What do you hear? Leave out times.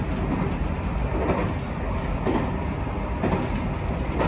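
JR West 221 series electric train running along the line, heard from inside the front car: a steady rumble of wheels on rails with irregular clicks over rail joints.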